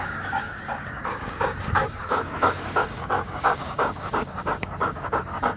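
Retriever panting hard after a retrieve, about three breaths a second, while carrying a duck in her mouth; the panting gets a little louder near the end as she comes in close.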